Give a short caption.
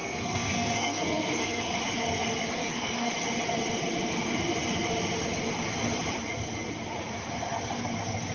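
Electric multiple-unit passenger train approaching and running past along the platform.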